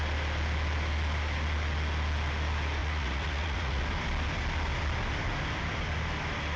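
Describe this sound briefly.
Heavy semi-truck diesel engine running at low speed with a deep, steady rumble as the oversize-load rig creeps forward.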